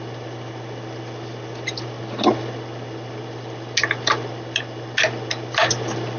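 Plastic clicks and knocks from a Lego-brick model Uzi being handled and turned over in the hands: a single click about two seconds in, then a quick run of them in the second half, the loudest near the end.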